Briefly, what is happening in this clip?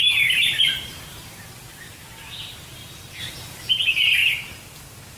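Red-whiskered bulbuls singing.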